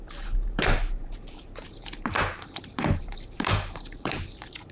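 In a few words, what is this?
trading cards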